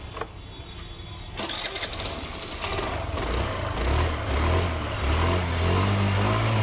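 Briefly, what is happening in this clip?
Honda Activa scooter's single-cylinder four-stroke engine, freshly overhauled, being started.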